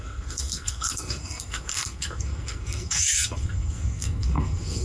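Close-miked chewing and crunching of green papaya salad with pieces of raw crab: faint, irregular crunches and mouth clicks, with a short breathy hiss about three seconds in.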